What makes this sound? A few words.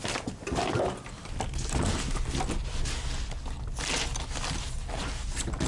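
desk handling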